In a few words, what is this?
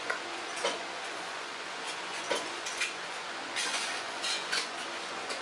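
hammer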